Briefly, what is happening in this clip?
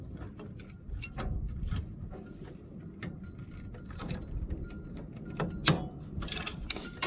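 Irregular metallic clicks and clinks of pliers and an adjustable wrench turning a nut on a spring-loaded threaded rod, tightening a machine's linkage.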